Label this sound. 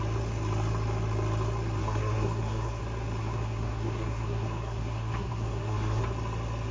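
backhoe loader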